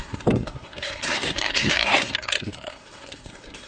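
A dog eating dry kibble from a plastic bowl: crunching and chewing, with pellets clicking against the bowl, busiest in the first half and thinning toward the end.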